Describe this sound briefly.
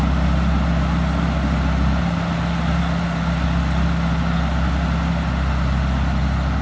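Tamco Pro Z3000 rice combine harvester's Isuzu 6BG1 diesel engine running steadily as the machine drives across the field, a low even drone that eases slightly as it moves away.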